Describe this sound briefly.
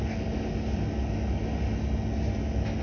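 Boat engine running steadily: a low rumble with one steady hum.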